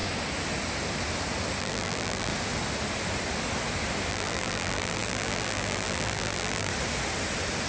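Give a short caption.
Wide curtain waterfall pouring over a rock ledge into a pool: a steady, even rush of falling water.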